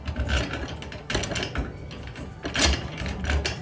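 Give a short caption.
Mame-shiba puppy giving short, rough growly yaps (gau-gau) in an irregular series of bursts, mixed with rattling of its wire crate.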